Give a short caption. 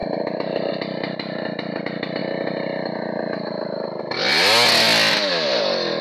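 Chainsaw engine revving a few times.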